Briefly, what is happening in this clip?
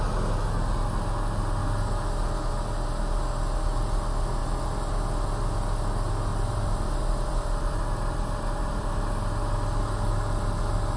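Steady drone of a single-engine light aircraft's engine and propeller in flight at reduced climb power, heard inside the cockpit.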